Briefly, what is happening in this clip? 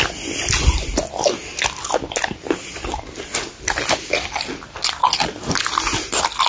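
A person chewing and crunching food close to the microphone, with a quiet, irregular run of small crisp crunches and bites throughout.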